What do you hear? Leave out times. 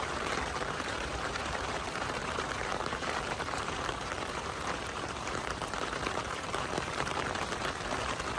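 Steady rain falling, a dense even patter with a low rumble underneath.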